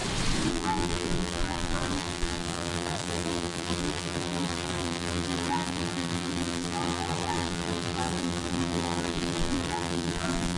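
Thin steaks and sliced onions and sweet peppers sizzling on a hot Blackstone flat-top griddle: a steady hiss with small scattered pops.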